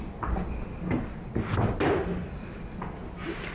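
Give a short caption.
A rug being handled on a wooden floor, with bare footsteps and scattered knocks.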